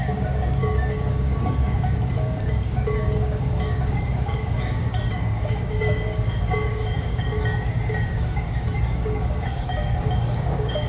Grub, Schweiz - Hohe Höhe - On the ridge, distant cow bells
[Hi-MD-recorder Sony MZ-NH900, Beyerdynamic MCE 82]